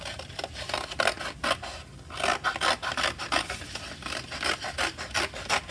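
Scissors cutting through thin cereal-box cardboard: an uneven run of short, rasping cutting strokes, several a second, with a brief pause a little past one and a half seconds in.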